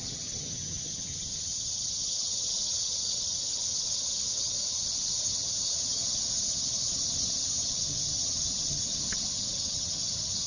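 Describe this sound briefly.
Steady high-pitched drone of a summer cicada chorus over a low rumble.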